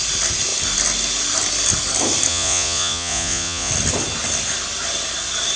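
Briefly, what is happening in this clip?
Anex electric hand mixer running steadily, its beaters whirring through creamed butter and icing sugar as eggs are beaten in one at a time. Occasional light knocks sound throughout.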